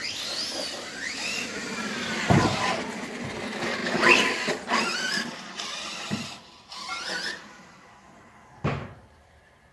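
Electric RC car motor whining up and down with the throttle, with a few sharp thuds of the car hitting the ground or bumping into things; the whine fades over the second half.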